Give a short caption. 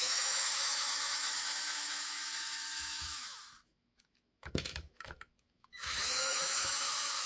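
Worx cordless electric screwdriver backing out four 2.5 mm screws one after another.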